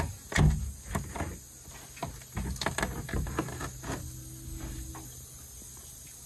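Scattered clicks and knocks of hand tools worked at a punctured 4WD tyre's tread, where a rock is lodged. The loudest knock comes about half a second in, and a quick run of clicks follows about two and a half seconds in.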